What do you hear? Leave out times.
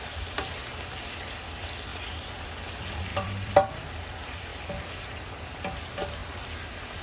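Chicken thighs sizzling as they brown in hot oil in a pot, with occasional sharp knocks of a utensil against the pot as the pieces are stirred and turned.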